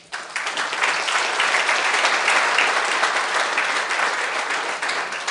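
Audience applauding at the end of a talk: many hands clapping together, building quickly in the first second and tapering off near the end.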